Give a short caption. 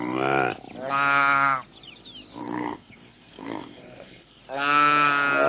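Sheep bleating.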